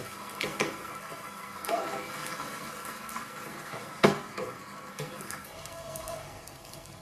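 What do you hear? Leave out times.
Frozen puri deep-frying in very hot ghee in a wok: a steady sizzle as the frozen water in the puri boils off, with three sharp clicks of the spatula and tongs against the pan.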